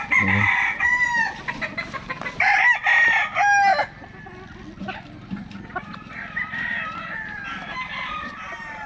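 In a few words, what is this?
chicken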